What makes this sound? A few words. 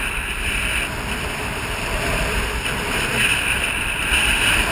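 skis on snow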